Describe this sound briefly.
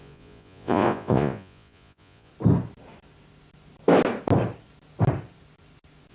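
Sharp snaps and thumps of a karate kata, about ten of them, some in quick pairs: the cotton gi snapping with each strike and bare feet stamping on a wooden floor.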